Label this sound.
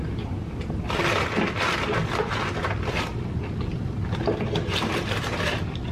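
chewing and paper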